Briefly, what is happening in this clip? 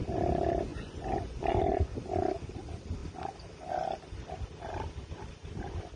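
An agitated koala growling at being handled.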